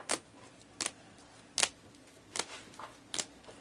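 Plastic-sleeved trading cards being flipped through one at a time, a short sharp swish or slap of plastic on plastic about every three-quarters of a second, five in all.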